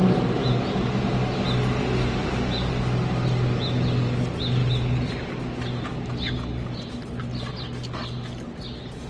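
Short high bird chirps, about one a second, over a steady low hum, with chewing close to the microphone.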